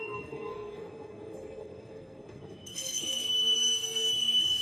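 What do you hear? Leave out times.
Open excursion cars of a narrow-gauge passenger train rolling past, their steel wheels squealing on the rails over a rumble of wheels.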